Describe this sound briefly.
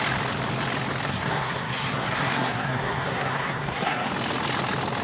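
English Electric Class 37 diesel locomotive 37029 working hard as it hauls the train, its V12 engine giving a loud, steady drone with a steady high whistle over it, heard from the coach just behind.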